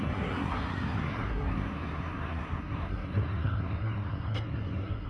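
Steady city street ambience, a continuous wash of road traffic noise.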